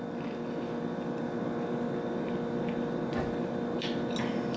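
Steady room hum with a few soft, brief clicks between about two and a half and four and a half seconds in.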